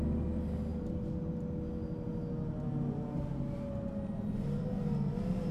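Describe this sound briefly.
Mercedes-Benz O 530 G Citaro articulated bus pulling away and accelerating hard.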